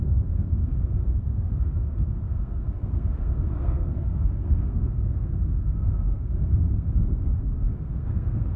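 A loud, steady low rumble with no distinct rhythm or tone.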